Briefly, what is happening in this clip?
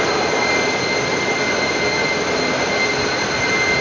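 Steady jet noise from parked Boeing 747 airliners: a constant high whine of several held tones over an even rushing noise, with no rise or fall.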